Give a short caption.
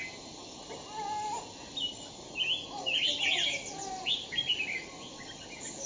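Songbirds chirping and singing, a busy run of short high chirps with a few lower whistled notes among them.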